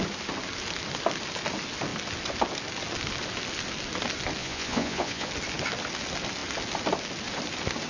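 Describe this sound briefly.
Heavy rain pouring onto wet stone paving: a dense, steady hiss filled with many sharp ticks of drops striking.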